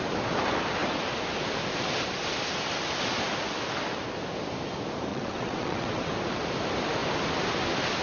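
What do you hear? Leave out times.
Heavy ocean surf breaking on the beach.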